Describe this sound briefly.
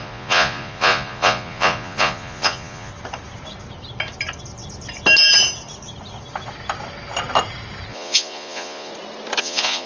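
Scissor lift's power unit running as it raises the car, a steady whine sinking slightly in pitch.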